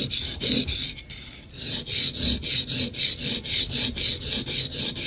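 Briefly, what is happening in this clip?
Steel scrub plane iron rubbed back and forth on a coarse Norton oilstone: rapid, rhythmic scraping strokes as the cambered bevel is honed.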